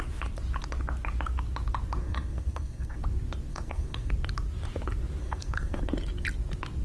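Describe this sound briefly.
Close-miked ASMR mouth sounds: a continuous run of small wet lip and tongue clicks and smacks with inaudible whispering, in the muffled fishbowl style, over a steady low hum.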